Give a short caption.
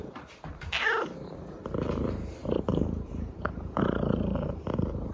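Domestic cat purring close to the microphone, the purr swelling and easing with each breath.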